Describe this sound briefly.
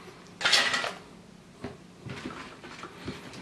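Hands handling a small plastic toy and setting it down: a light click.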